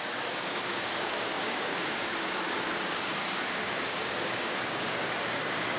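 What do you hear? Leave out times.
O-gauge three-rail model freight trains rolling past close by.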